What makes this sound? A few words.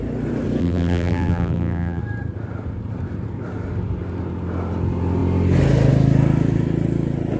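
motorcycle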